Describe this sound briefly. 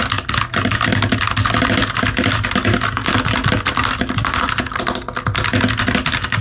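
Keyboard space bar being pressed over and over for a sound test.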